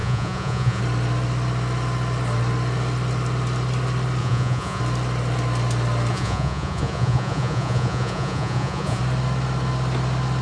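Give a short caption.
An old Komatsu bulldozer's diesel engine running steadily as the dozer works through the woods, heard from the operator's seat. It holds a strong, even low drone, and its note dips briefly now and then.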